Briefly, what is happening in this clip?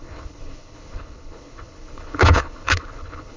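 Mountain bike rattling and clattering as it rolls down a rocky dirt trail.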